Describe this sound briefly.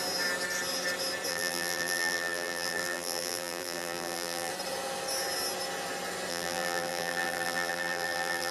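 CNC router spindle running with its bit cutting into the material: a steady machine whine of several held tones, some coming and going, over the rasp of the cut.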